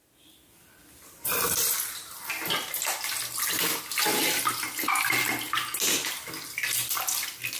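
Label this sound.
tap water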